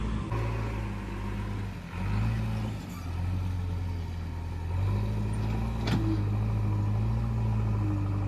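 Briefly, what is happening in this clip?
JCB 3DX backhoe loader's diesel engine running and revving up and down under load as it digs and loads.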